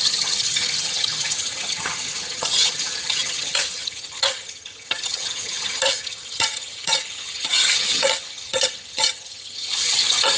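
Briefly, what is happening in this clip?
Pork frying in hot fat in an open pressure cooker, a steady sizzle.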